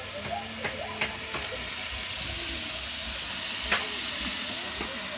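Steady hiss of a large cooking pot steaming over an open wood fire, growing a little stronger partway through. A few sharp cracks sound over it, the loudest about four seconds in.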